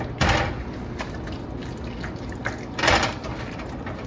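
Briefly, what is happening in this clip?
Metal tongs working in a skillet of creamy sauce: a few short scrapes and wet stirring sounds against the pan.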